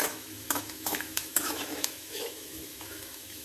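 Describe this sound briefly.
Steel spoon scraping and clinking against an aluminium kadai as chopped coconut pieces fry in hot oil, with a steady sizzle underneath.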